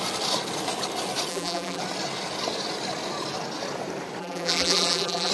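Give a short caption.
Redcat Gen8 RC rock crawler's electric motor and gears whirring as it climbs over rock, with its tyres scraping and scrabbling.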